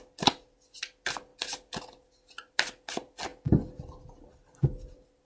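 Thoth tarot deck being shuffled by hand: a run of faint, sharp card snaps, about two or three a second, then two duller knocks near the end as the deck is gathered together.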